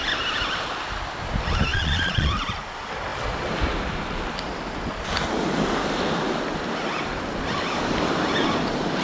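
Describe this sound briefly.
Surf breaking and washing up a beach.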